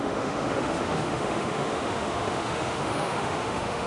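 Steady rushing of water pouring over a canal weir or lock, with a few short high-pitched chirps about three seconds in.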